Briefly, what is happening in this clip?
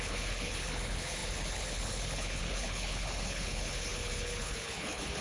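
Heavy earthmoving machinery running on a construction site, a loud steady diesel engine rumble.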